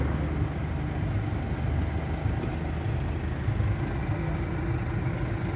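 An engine idling with a steady, low rumble.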